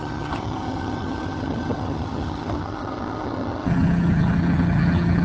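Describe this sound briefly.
Mercedes flatbed tow truck's diesel engine running steadily to power the hydraulics of its tilted bed, with a hum of steady tones.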